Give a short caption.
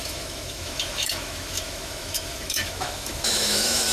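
A few scattered light metallic clicks and clinks, as of bolts and metal forge parts being handled, over a steady low hum.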